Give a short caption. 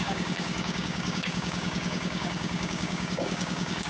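An engine running steadily at idle, a low pulsing hum, with a few sharp clicks over it.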